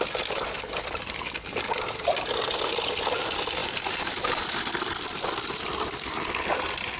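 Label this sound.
gravel crunching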